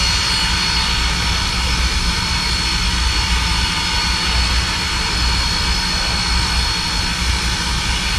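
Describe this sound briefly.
Norfolk & Western 4-8-0 steam locomotive No. 475 standing idle: a steady hiss with a constant high whine over a low, fluttering rumble.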